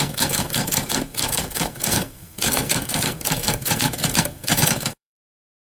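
Typewriter typing: a fast run of keystroke clacks with a brief pause partway through, stopping abruptly a little after four and a half seconds in.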